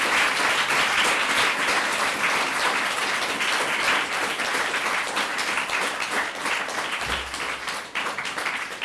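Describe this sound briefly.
Audience applauding.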